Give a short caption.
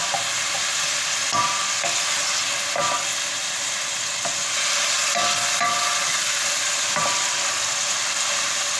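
Diced onions sizzling in olive oil in a stainless steel pot while being stirred with a wooden spoon, the spoon scraping and knocking against the pot in frequent short taps.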